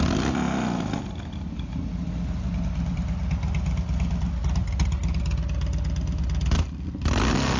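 Harley-Davidson Dyna Street Bob's air-cooled V-twin running through an aftermarket two-into-one exhaust with heat-wrapped headers. It idles between throttle blips: a rev right at the start and another near the end, after a brief dip.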